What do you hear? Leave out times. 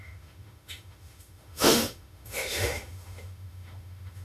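Metal spoons clinking and scraping against ceramic bowls during a meal, in scattered sharp clicks.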